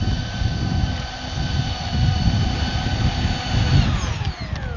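Twin ducted fans of a radio-controlled model jet running with a steady high whine over a low rumble; about four seconds in the whine falls steadily in pitch as the fans spool down.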